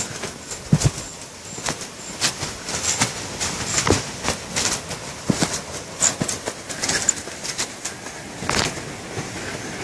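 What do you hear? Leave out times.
Walking over grass and a dirt path with a hand-held camera.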